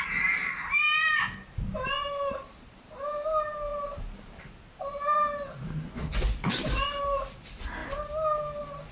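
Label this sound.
cat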